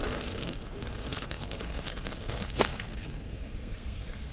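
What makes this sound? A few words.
rustling grass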